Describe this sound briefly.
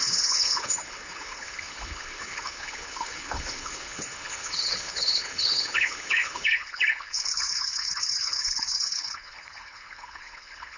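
Birds chirping and trilling in short phrases over a steady rush of trickling water.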